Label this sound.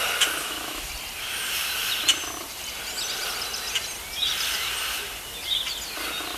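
puppy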